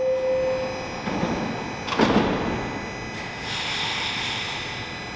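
A Toronto Rocket subway train's door chime ends on a held tone about half a second in. The sliding doors then close with a sharp thud about two seconds in, and a hiss follows.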